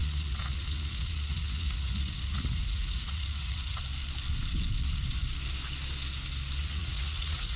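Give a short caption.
Redfish fillets sizzling steadily in a frying pan on a portable gas camp stove, with a low uneven rumble underneath.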